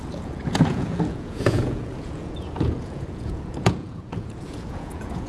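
Bow-mounted electric trolling motor being lifted and stowed on a small boat, its shaft and head knocking against the mount about four times, roughly a second apart, over a steady low rumble.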